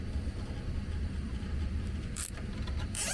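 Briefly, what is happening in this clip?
Steady low hum of the heat pump's indoor air handler running.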